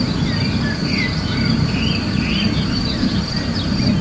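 Crickets trilling in one steady high-pitched drone, with short bird chirps over it, against a low outdoor rumble.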